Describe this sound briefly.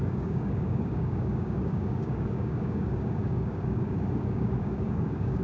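Embraer E190 airliner in flight, heard inside the cabin at a window seat: the steady, deep rush of its twin turbofan engines and the airflow over the fuselage, with a faint even hum.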